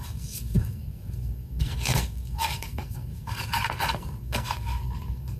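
Handling noise of plastic paint bottles and a disposable-gloved hand: crinkly rustling and light clicks, with one sharp knock about two seconds in and a denser patch of rustling around four seconds.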